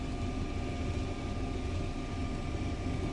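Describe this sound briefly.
Case IH 1680 combine running steadily while picking up and threshing a wheat windrow: a continuous diesel engine and machinery drone heard inside the cab, with a thin high whine that fades in and out.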